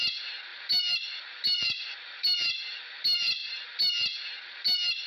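Blue jay giving its harsh jeer call over and over, about one call every 0.8 seconds, seven times; each call falls in pitch.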